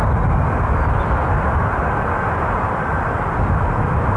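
Airbus A320's twin jet engines on its takeoff roll down the runway, a steady deep rumble with a rushing roar, easing slightly as it moves away.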